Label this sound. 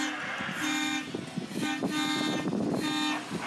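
truck horn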